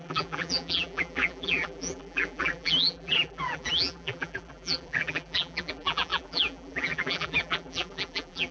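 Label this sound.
bulbul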